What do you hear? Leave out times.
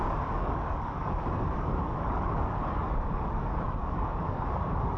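Steady rush of a large waterfall crashing into its plunge pool, heard from right at its base in the spray, deep and full with a heavy low rumble.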